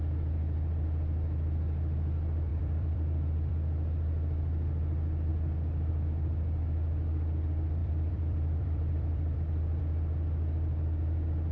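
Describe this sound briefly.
Heavy truck's diesel engine running steadily, heard from inside the cab as a constant low drone with no gear changes.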